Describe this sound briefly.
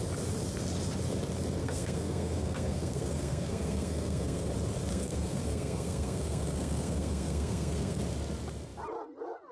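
Chunks of raw meat sizzling on a hot metal plate over glowing embers, with scattered crackles and pops.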